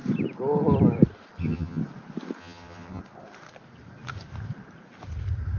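A brief wavering animal call about half a second in, amid soft footsteps and scattered light knocks in grass.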